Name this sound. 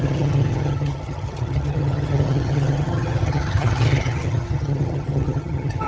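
motorcycle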